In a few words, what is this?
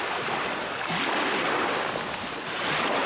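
waves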